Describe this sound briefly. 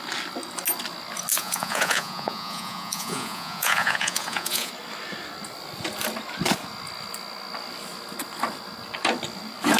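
A few light clicks and handling noises.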